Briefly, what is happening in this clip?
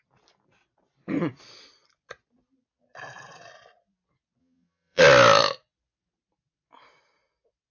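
A teenage boy's deliberate, forced burps.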